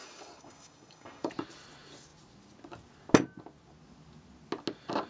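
Small metal clicks and clinks of a disassembled two-stroke chainsaw carburetor and a screwdriver being handled on a tabletop, with one sharper metallic click that rings briefly about three seconds in.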